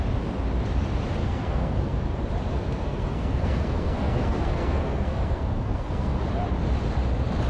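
Wind buffeting the camera microphone in a steady low rumble, over the even wash of small waves breaking on a sandy beach.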